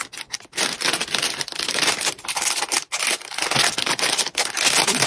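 Clear plastic packaging bag crinkling and rustling in irregular crackles as a binder is slid out of it and the bag is pulled away.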